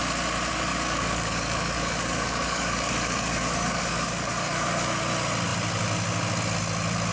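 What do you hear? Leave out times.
Cummins four-cylinder diesel engine of a 2009 Bomag BF815 tracked asphalt paver running steadily at idle, with a constant hiss above the engine note.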